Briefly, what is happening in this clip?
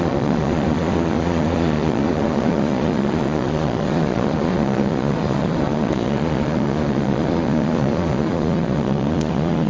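Rotax 912 UL 80 hp flat-four engine and propeller of a Fascination ultralight running steadily at cruise power, about 5000 rpm, heard from inside the cockpit with wind noise.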